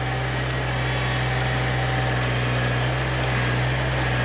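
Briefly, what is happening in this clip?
LS MT125 compact tractor's 25-horsepower diesel engine running steadily as the tractor drives its loader grapple into a brush pile.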